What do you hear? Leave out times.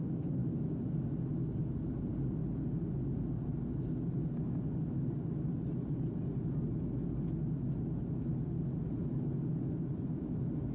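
Steady cabin drone of an Airbus A330-200 in flight, heard from a window seat by the wing: engine and airflow noise, deep and unchanging.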